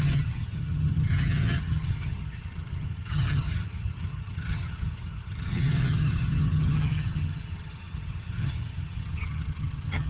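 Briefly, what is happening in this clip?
An off-road 4x4's engine running low and revving up in repeated bursts as it crawls over rocks, with knocks and clatter between the revs.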